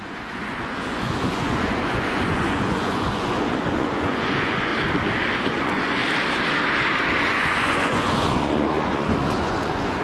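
Freight train running past, fading in from silence: a steady rumble and rushing noise of the train on the track, with wind on the microphone. The noise swells in the middle and eases a little near the end.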